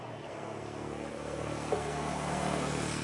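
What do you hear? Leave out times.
Boeing 737-800's CFM56-7B jet engines running at taxi power as the airliner turns onto the runway.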